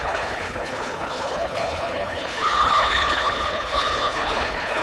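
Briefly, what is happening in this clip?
Indistinct chatter of many voices echoing in a large sports hall, with a few dull thumps scattered through it.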